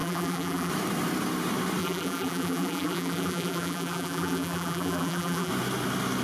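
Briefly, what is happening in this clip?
Engine running steadily at an even speed.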